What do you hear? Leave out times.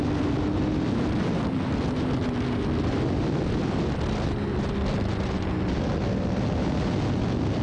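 Inline-four sportbike engine heard at speed with heavy wind rushing over the microphone.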